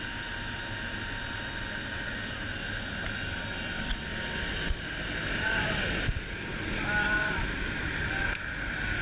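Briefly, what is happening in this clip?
Steady drone of a C-130J's four turboprop engines and propellers, heard from inside the cargo hold with the paratroop door open, so that the rush of air past the door mixes with a steady engine hum and whine.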